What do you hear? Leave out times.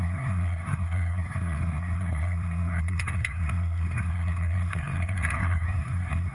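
Steady rumble of riding on a bicycle, picked up by a bike-mounted GoPro: wind and tyre noise running on without a break.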